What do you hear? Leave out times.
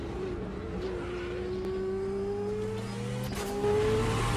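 Race car engine accelerating hard through the gears.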